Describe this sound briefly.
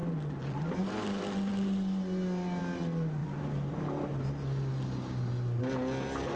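Rally car's engine heard from inside the cabin, held at high revs under hard driving.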